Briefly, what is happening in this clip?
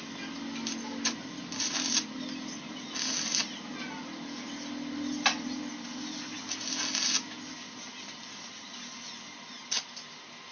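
Stick welder arcing on a steel water tank's seam.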